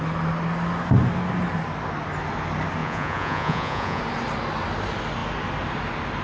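Distant aerial firework shells bursting: one sharp bang about a second in and a much fainter one near four seconds. Under them is a steady low hum of background traffic.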